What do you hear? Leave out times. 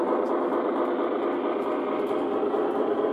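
O gauge model passenger train rolling past on three-rail track: a steady rumble from the wheels and motor, with light irregular clicks from the rails.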